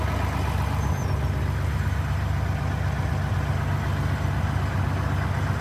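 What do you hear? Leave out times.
A heavy diesel truck engine idling steadily.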